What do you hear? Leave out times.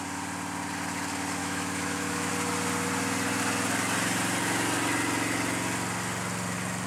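Can-Am Outlander 650 Max ATV's V-twin engine running at a steady, low pace as the quad is ridden slowly.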